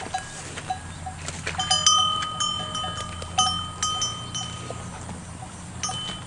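Metal bells worn by grazing water buffalo clinking and ringing irregularly as the animals move, the strikes coming in short clusters with a lull about five seconds in.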